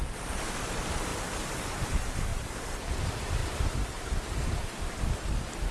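Ocean surf breaking and washing over jetty rocks, with strong wind buffeting the microphone in gusts.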